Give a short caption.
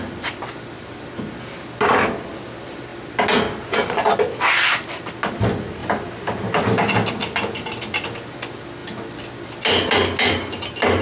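Breaking a fresh aluminium casting out of a rectangular aluminium flask. A hand tool knocks and scrapes the packed foundry sand loose in irregular knocks and gritty scrapes.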